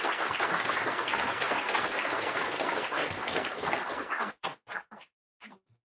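Audience applauding for about five seconds, then dying away into a few scattered claps.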